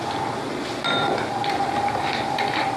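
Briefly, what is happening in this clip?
Light plastic clicks and knocks as a plastic bottle and its screw cap are handled over glass beakers.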